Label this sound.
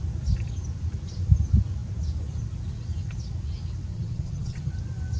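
animal calls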